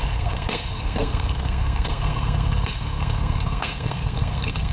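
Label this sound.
food preparation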